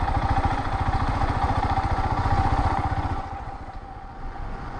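Royal Enfield Himalayan's single-cylinder engine running at low speed, its firing pulses heard as a steady thump. The sound dips in level about four seconds in.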